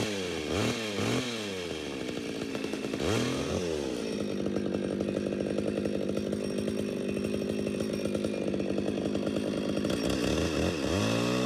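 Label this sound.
chainsaw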